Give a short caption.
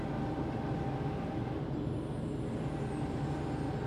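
JHFVista T90 wide-format printer with eight Konica 512 print heads running while printing: a steady mechanical hum.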